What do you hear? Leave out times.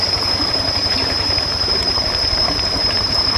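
Stream water trickling over rocks, with a steady high-pitched whine held over it and a low rumble underneath.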